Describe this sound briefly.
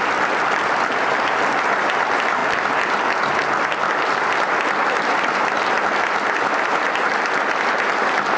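Large audience applauding, a dense and steady clapping that does not let up.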